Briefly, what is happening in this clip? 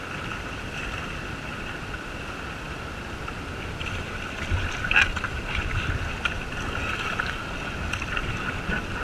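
Kayak paddled down a shallow rocky river: paddle strokes and water splashing against the hull, with a steady high-pitched hum throughout.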